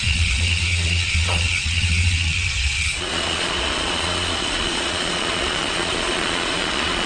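Bicycle rear freehubs coasting, the pawls clicking so fast they run together into a steady buzz: first a Ragusa XM600 hub, then, from about two and a half seconds in, an ARC MT-009 hub with a fuller, hissier, slightly higher buzz. Rain noise is mixed in.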